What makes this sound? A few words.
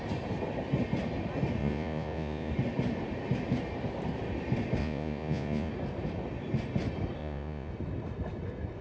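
passenger train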